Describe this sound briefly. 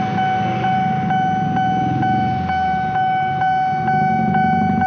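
Railway level-crossing warning bell ringing over and over at an even pace with a single steady pitch, the signal that the crossing barriers are down for an approaching train.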